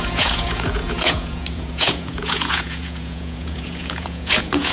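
Soft clear-glue jelly slime being squeezed and pressed by hand, giving faint, irregular wet clicks and pops as it squishes, the sharpest about a second and a quarter in.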